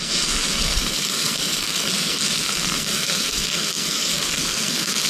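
Beef steak and mushrooms sizzling in a frying pan: a steady frying hiss with occasional small pops, starting just after a brief silence.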